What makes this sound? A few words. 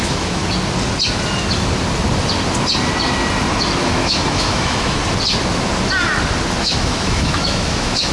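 bird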